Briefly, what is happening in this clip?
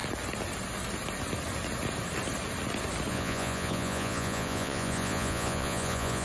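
Heavy rain pattering on a flooded street, with a Mercedes-Benz SUV driving through the deep flood water toward the listener.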